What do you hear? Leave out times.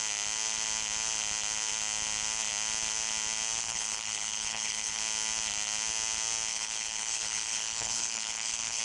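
A 1960 M.E. Heron 1cc two-stroke model diesel engine running steadily under load, swinging an 8x6 Keilkraft propeller.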